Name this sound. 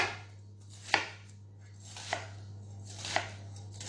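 knife chopping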